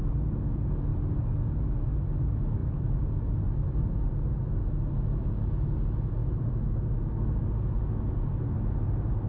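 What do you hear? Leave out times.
BMW M5 Competition (F90) cruising steadily at highway speed: a continuous low rumble of its twin-turbo V8 and the road noise, heard from inside the cabin.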